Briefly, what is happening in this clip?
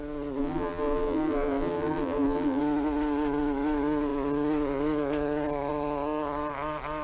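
Bumblebee buzzing.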